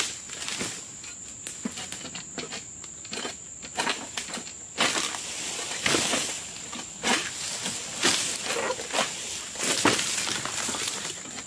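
Irregular rustling, crunching and scraping of oil palm fronds as a pole-mounted egrek sickle is worked among them in the palm crown during pruning. The loudest bursts come about four and a half to six and a half seconds in and again around nine and a half seconds in.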